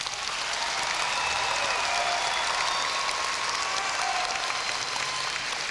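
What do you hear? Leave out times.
Audience applauding, with a few voices calling out over it.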